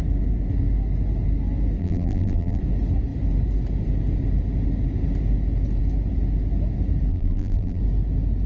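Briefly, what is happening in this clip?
Steady, loud rumble of an Airbus A320 in its climb after takeoff, heard inside the cabin: engine and airflow noise, with a faint steady high whine above it.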